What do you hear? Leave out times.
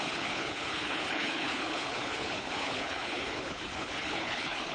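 AV-8 Harrier's Rolls-Royce Pegasus turbofan running at high thrust as the jet hovers and comes down in a vertical landing.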